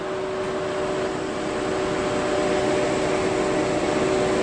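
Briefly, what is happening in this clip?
Steady whirring hum of a stationary JNR Class EF81 electric locomotive, its cooling blowers and auxiliary machinery running with a constant droning tone.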